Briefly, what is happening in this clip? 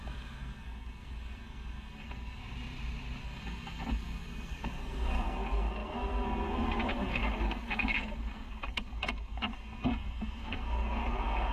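Side-by-side UTV engine running and revving up and down as it drives a rough, muddy dirt trail.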